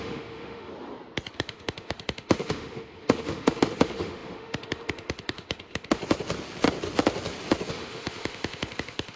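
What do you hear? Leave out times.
A 238-shot firework cake firing.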